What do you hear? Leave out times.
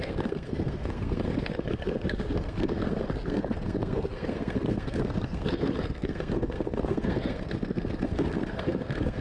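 Road bike riding over cobblestones: a continuous, dense rattling clatter of tyres, frame and fittings juddering on the pavé.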